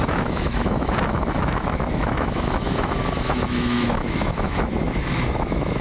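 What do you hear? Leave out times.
Motorcycle engine running under way, heard from the rider's seat with wind rushing over the microphone.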